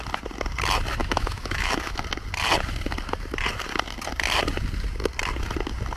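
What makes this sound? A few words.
ice skates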